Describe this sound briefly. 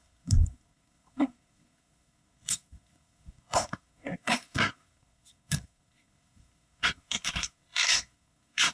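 Plastic Lego bricks being handled and pressed together on a table.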